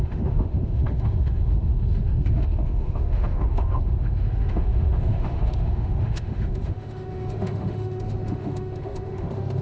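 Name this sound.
boat engine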